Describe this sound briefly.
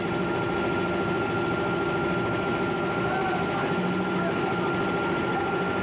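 Steady forge-shop machinery drone, a constant high whine over a lower hum.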